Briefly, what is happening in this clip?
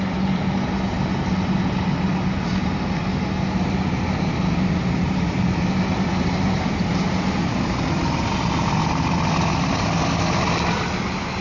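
Scania P360 tractor unit's DC11 inline-six diesel running steadily as the truck manoeuvres at low speed.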